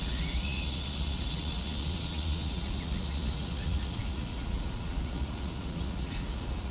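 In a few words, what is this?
insects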